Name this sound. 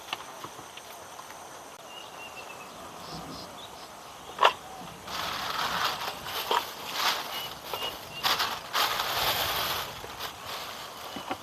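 handled greens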